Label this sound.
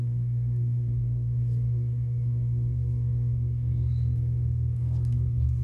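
hum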